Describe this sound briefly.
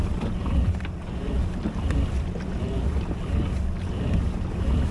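Kayak underway on open water.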